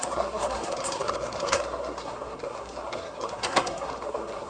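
Ball draw machine running: motor-driven paddles spin inside a clear drum, tumbling numbered balls with a steady whirr and rattle. Two sharper clacks come about two seconds apart.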